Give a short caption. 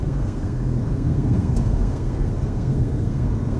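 A young boy coughing now and then.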